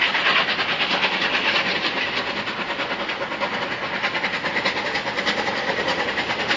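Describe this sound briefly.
Bulleid light Pacific steam locomotive 34067 Tangmere working hard towards the listener, its driving wheels slipping repeatedly so the exhaust beats come in a rapid, uneven rush.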